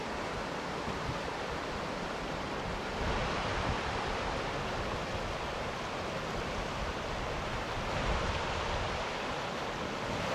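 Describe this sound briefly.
Wind buffeting the microphone.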